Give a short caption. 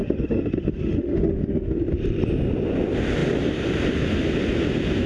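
Wind rushing over the camera microphone under an open parachute: a steady low buffeting.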